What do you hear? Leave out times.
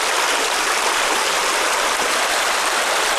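Shallow creek rushing steadily over rocks and stones.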